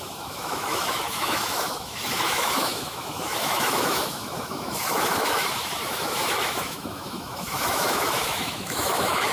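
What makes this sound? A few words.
sea waves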